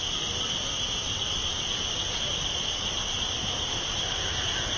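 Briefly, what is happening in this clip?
Steady chorus of forest insects: a continuous high-pitched drone at two pitches, one above the other.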